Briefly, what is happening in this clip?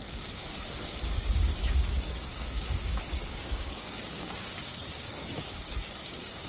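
Bacon sizzling in a frying pan on a camp stove, a steady soft hiss like light rain, with a few low rumbles mixed in.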